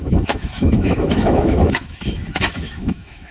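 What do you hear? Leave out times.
Pickaxes striking hard, dried mud in a series of sharp impacts over a low rumbling noise.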